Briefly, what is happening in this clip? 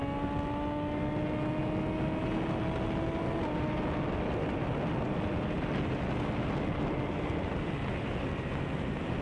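Inline-four engine of a litre-class sport bike pulling on the move.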